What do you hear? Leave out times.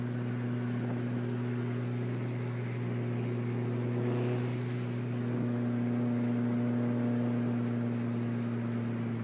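Car engine and tyre drone heard from inside the cabin while driving, a steady low hum.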